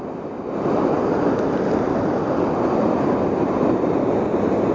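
Steady rush of river water pouring over and below a low dam, loud and even, with some wind buffeting on the microphone.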